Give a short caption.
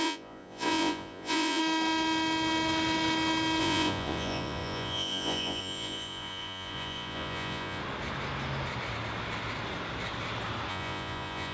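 Horn of a 1923 Cincinnati Car Company 'L' car tooting in a series of steady blasts.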